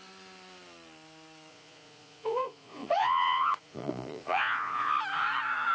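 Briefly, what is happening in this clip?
A chainsaw starts up and runs steadily.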